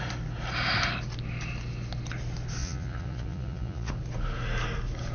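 Soft rustles and small clicks of trading cards and pack wrappers being handled, over a steady low electrical hum.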